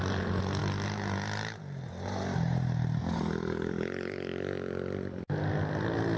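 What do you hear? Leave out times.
Off-road racing motorcycles accelerating away one after another, each engine revving up and shifting, so the pitch rises and drops again and again. The sound breaks off abruptly several times as one bike's pass gives way to the next.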